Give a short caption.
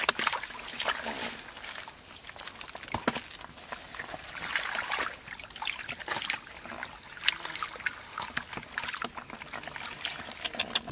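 A plastic basket scooping through shallow muddy water, with irregular splashes, sloshing and water draining out through the basket, mixed with knocks and rustles. A steady high-pitched drone runs underneath.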